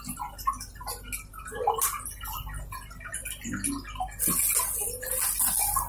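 Small clicks and rustling as hands work through the fronds of a potted maidenhair fern, with a sharper click about one and a half seconds in. About four seconds in, a longer leafy rustle as the pot is turned and the fronds sway.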